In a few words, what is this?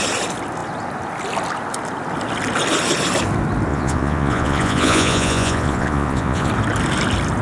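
water splash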